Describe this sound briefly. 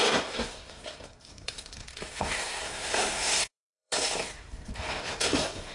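Loose pumice potting media scooped and poured with a metal scoop, the grains rattling and clinking against the scoop and into the pot.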